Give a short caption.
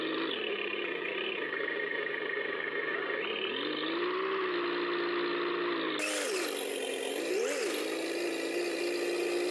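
Simulated V8 engine sound from the RC truck's onboard sound unit, played through its small speaker as the Tamiya M1025 Hummer crawls through mud.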